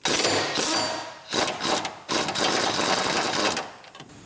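Pneumatic impact wrench hammering 14 mm engine mount bolts loose, in three loud bursts of rapid impacts that stop shortly before the end.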